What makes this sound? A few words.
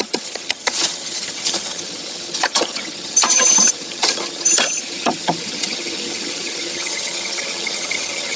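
stream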